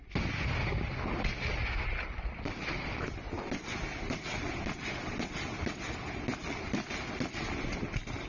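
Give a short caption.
Aerial firework shells bursting.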